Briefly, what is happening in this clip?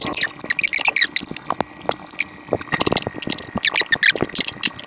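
A socket ratchet and wrench loosening a rusty control-arm pivot bolt: irregular ratchet clicks, squeaks and the clink of steel tools on metal.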